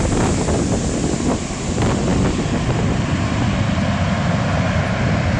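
Boeing 757's jet engines running loud just after touchdown as the airliner rolls out down the runway, mixed with strong wind buffeting the microphone.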